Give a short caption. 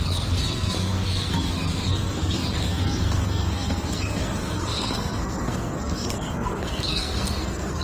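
Small birds chirping and twittering.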